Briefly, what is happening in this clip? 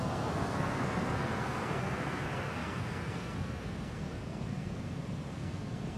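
Ocean surf breaking and washing onto the beach.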